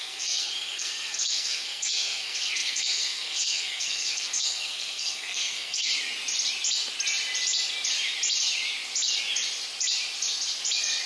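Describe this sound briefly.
Dawn chorus of songbirds: many birds singing over one another in a dense, even run of quick high notes.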